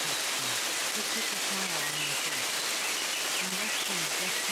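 Steady rain with a quieter low-pitched voice beneath it: the layered spoken affirmations of a subliminal track.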